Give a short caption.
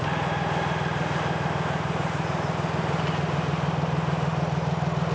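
Narrowboat's diesel engine running steadily at low revs.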